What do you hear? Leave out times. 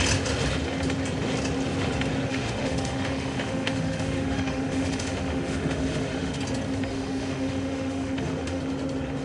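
Inside a city bus on the move: a steady drivetrain hum over road rumble.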